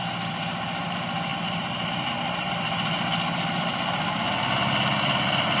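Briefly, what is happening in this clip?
Reform Metrac 2002 tractor's engine running steadily as it mows hay with its front-mounted mower.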